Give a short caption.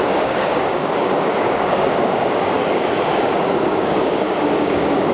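Hokuso Railway 7300 series electric commuter train arriving in an underground station: steady rumble of wheels on rail.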